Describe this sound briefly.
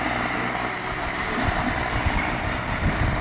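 Two diesel tractors, a Mahindra 275 and a Massey Ferguson 5245, running steadily under heavy load as they pull against each other in a tug-of-war, their rear wheels spinning in the dirt.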